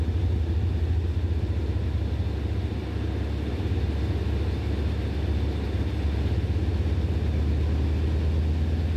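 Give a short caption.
Diesel-electric locomotive idling at a standstill.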